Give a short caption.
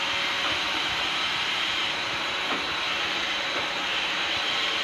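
iRobot Roomba robot vacuum running, a steady whirring hiss from its suction fan and brushes.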